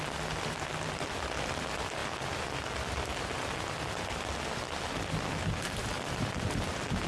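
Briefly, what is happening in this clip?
Steady rain falling on a city street, a continuous hiss sprinkled with many small drop ticks.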